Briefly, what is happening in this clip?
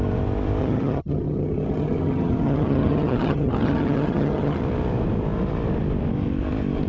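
Dirt bike engine heard from the rider's helmet, running under way with the throttle opening and closing so the pitch rises and falls again and again.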